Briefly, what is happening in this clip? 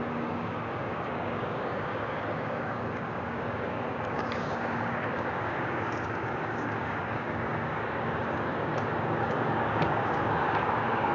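Jet airliner's engines: a rushing noise that grows steadily louder.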